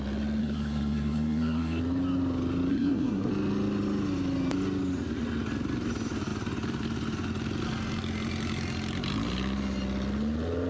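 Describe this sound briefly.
Side-by-side off-road vehicle's engine running continuously while driving, its pitch rising and falling as the throttle is worked. The pitch drops sharply and climbs back a few times.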